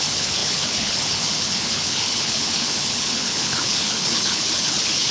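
Steady, even hiss that cuts off suddenly near the end.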